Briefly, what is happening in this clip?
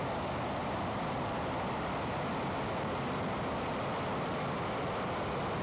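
English Electric Lightning's twin Rolls-Royce Avon turbojets running on the ground: a steady jet noise with high-pitched whine tones.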